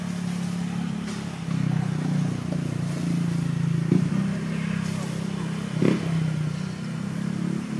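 A motor engine running steadily, growing louder about one and a half seconds in, with two sharp clicks.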